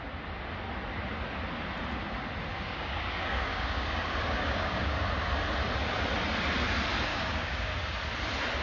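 Boeing 777 airliner's twin jet engines running on its landing roll, a loud, dense rush that grows louder from about three seconds in and stays high near the end.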